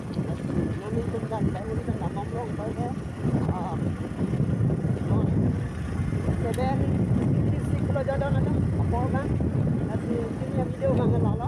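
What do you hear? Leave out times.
Motorcycle under way, its engine running with wind rushing over the microphone in a steady low rumble.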